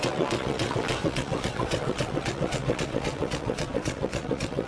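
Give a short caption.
Burrell steam traction engine chuffing as it drives slowly past.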